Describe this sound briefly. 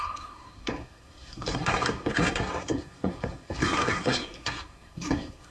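Vegetables sizzling as they fry in a metal pot, and a metal spoon stirring and scraping against the pot.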